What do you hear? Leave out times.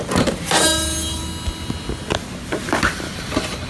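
Mechanical clicks and handling noise from a prop control box's rotary drum switch being turned by its T-handle.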